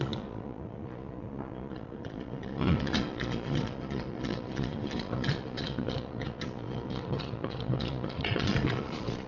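Utility knife blade cutting and scraping through a rubber tyre valve stem seated in a rusty steel wheel rim: a run of small scrapes and crackling clicks that starts about two and a half seconds in, louder near the start and again near the end.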